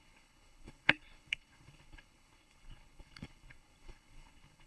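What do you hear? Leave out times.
Bicycle rattling and clicking as it is ridden, picked up by a camera mounted on the bike. Irregular sharp clicks and knocks come through.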